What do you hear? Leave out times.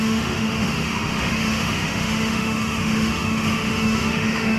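Small engine of the concrete-pouring equipment running steadily with an even hum.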